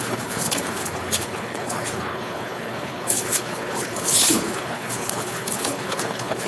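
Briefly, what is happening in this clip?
Scattered rustles and clicks of stripped electrical cable being handled and pulled through a plastic outlet box, the conductors rubbing and tapping against each other and the box, over a steady low hum.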